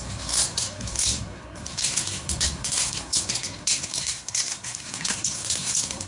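Crinkly wrapping being peeled and torn off an LOL Surprise Pets toy ball: a dense run of sharp crackles, the loudest just before the end.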